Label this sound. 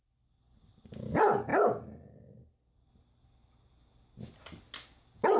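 dog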